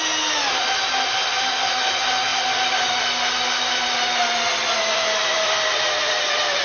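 BR Motors 12 V cordless drill/driver boring into wood with a 3/4-inch spade bit: a steady motor whine that drops a little after about a second, then sinks slowly in pitch as the motor is loaded down.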